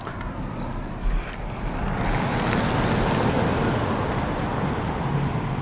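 A pickup truck driving past on the road: engine and tyre noise that swells about one and a half seconds in and stays up. There is a short knock about a second in.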